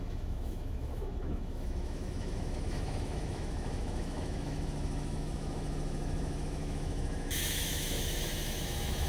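A JR West 103 series electric train car rumbling as it slows to a stop at the end of the line, heard from inside the car. About seven seconds in, a steady air hiss starts as the train comes to a halt, and near the end there is a short, louder blast of air.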